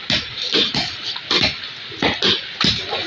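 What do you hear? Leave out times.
Bolo knife striking and shaving thin cane strips by hand.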